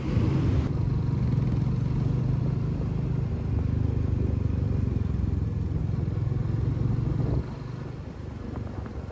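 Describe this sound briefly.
Motorcycle engines running, with the rider's own bike moving off and riding through city traffic.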